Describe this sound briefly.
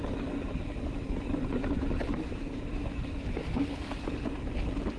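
Yeti SB115 mountain bike rolling along a dirt trail covered in dry leaves: continuous tyre and leaf noise with frequent small rattles and knocks from the bike over roots and rocks.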